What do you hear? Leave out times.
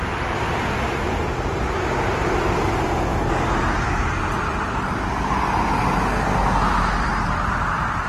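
Steady road-traffic noise.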